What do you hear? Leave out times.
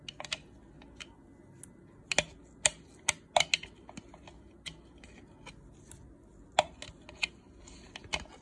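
Irregular sharp clicks and taps of a utensil scraping and knocking against a glass chopper bowl as pureed papaya is scraped out of it, some in quick runs of several taps.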